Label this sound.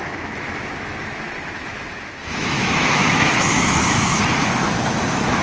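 wind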